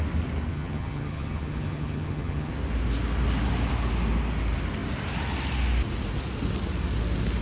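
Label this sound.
rain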